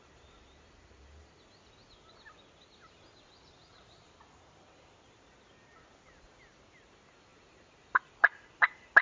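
Four short, sharp turkey calls in quick succession near the end, over quiet woods with faint songbird chirps.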